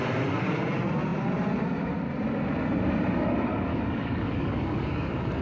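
Four F-16 fighter jets passing over in formation and flying away: a loud, steady jet roar with a falling sweep as they go by.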